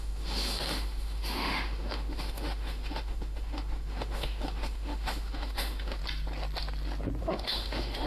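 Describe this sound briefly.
Close-miked eating: biting into and chewing a soft flatbread wrap filled with stir-fried vegetables. The chewing is wet and irregular, with many small crunches and clicks, over a steady low electrical hum.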